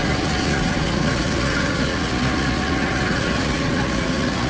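Diesel-hauled passenger train pulling slowly out of the station, its locomotive engine and rolling wheels making a steady rumble with a few faint steady whining tones over it.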